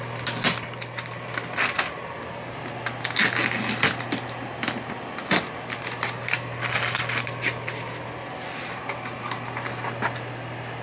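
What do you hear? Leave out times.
Clicks, knocks and rustling of a boxed inkjet printer being handled and unwrapped from its plastic bag.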